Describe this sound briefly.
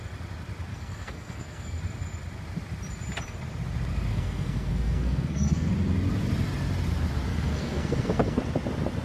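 Taxi engine and road noise heard from the car: low and steady while stopped.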